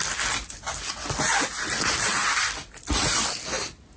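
Rustling and crinkling of a large diamond painting canvas and its plastic cover film being handled, with a sharper crackle about halfway through.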